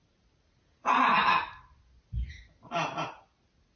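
A macaw makes two breathy, sigh-like vocal sounds, about a second in and again near three seconds. There is a short low thump between them.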